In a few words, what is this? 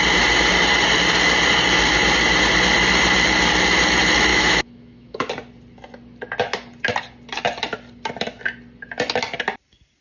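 food processor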